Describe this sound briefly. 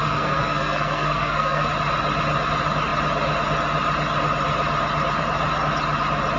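Heavy diesel machinery idling steadily: a constant engine drone with an even hum, no revving or load changes.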